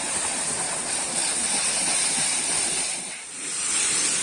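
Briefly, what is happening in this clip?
Pressure-washer jet spraying water against the side of a truck.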